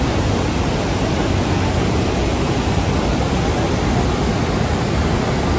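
Waterfall rushing: a steady, even wash of falling water.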